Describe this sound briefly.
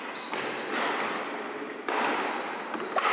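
Badminton rally.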